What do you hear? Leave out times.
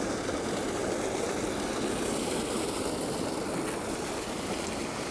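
Steady rush of water pouring from a culvert pipe into a small creek pool, an unbroken low roar.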